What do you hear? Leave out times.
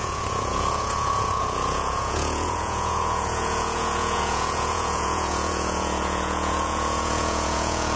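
Small garden tractor engines running steadily as the tractors are driven through mud.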